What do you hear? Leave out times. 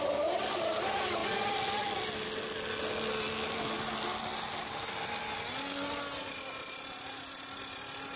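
Motor of a radio-controlled offshore racing boat running at speed on the water.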